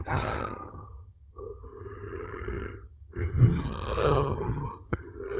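A man's long audible breaths and sighs, three in a row, the third with a short low groan in it. A sharp click follows near the end, then one more short breath.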